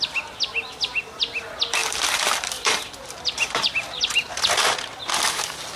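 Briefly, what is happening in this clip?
Plastic snack packets rustling and crinkling in bursts as they are handled, with a couple of sharp knocks, while small birds chirp repeatedly.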